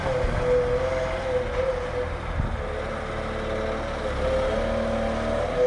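Meclift heavy forklift running steadily: a low engine rumble under a wavering whine.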